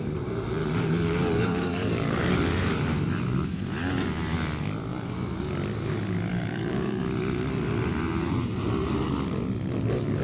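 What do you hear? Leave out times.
Several pit bikes racing around a dirt motocross track, their small engines running hard and revving.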